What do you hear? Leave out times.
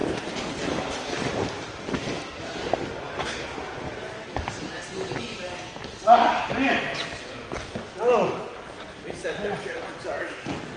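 Indistinct voices talking in a large gym hall, mixed with scattered footsteps and light knocks.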